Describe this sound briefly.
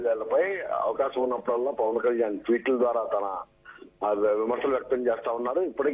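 Speech only: a man talking over a telephone line, the sound narrow and thin.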